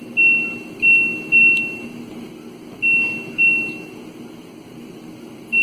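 LG TurboDrum washing machine's control panel beeping at each press of the wash-time button: six short, high, single-pitch beeps, three quickly, then two, then one near the end, as the wash time steps round to switch the wash stage off. A faint low hum runs underneath.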